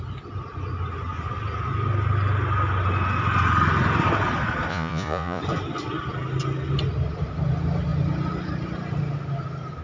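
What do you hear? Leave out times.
A motor vehicle passing by.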